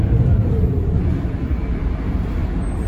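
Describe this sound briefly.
2001 Volvo B9M city bus heard from inside the cabin, its B9M-55 diesel engine and ZF Ecomat automatic gearbox running under way with a heavy low rumble.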